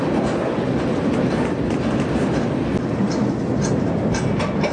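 Freight train rolling along the track, heard from aboard one of its cars: a loud, steady rumble with the clatter of wheels clicking over the rails.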